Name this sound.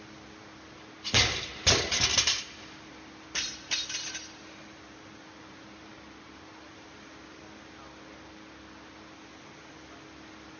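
barbell drop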